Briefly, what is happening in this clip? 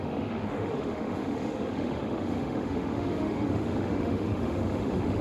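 Stockholm metro train approaching through the tunnel into the station, its rumble growing steadily louder as it nears.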